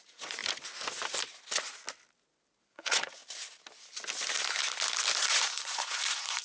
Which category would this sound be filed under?
Sound effects > Objects / House appliances